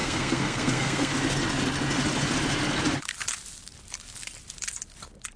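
Electric stand mixer running with a steady motor hum for about three and a half seconds, then cutting off abruptly. Faint crunching and clicking follow.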